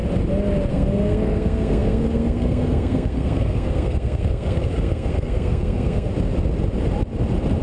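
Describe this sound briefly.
Wind buffeting a camera mounted outside the door of an '04 Infiniti G35 coupe at track speed.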